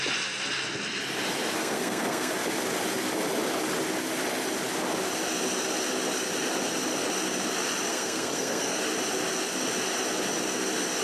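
The four turboprop engines of a C-130 Hercules running on the ground, a steady drone overlaid with a constant high whine.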